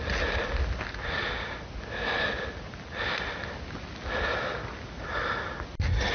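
A person breathing hard close to the microphone, about one breath a second, out of breath after a steep uphill climb, with low wind rumble on the microphone. Near the end a sudden louder noise cuts in.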